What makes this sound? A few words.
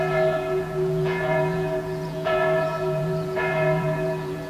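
church bell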